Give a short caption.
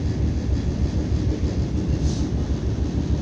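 ES2G Lastochka electric train running at speed, heard from inside the carriage: a steady low rumble of wheels on rail. Three short sharp clicks stand out, spread through it.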